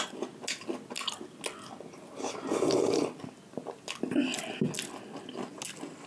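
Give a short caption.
Close-up eating sounds: chewing with scattered wet clicks and smacks of the mouth.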